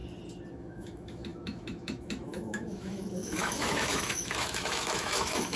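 Sugar bag rustling and crinkling as sugar is spooned out of it into a mug, with light clicks of the spoon. The crinkling gets busier and louder about three seconds in.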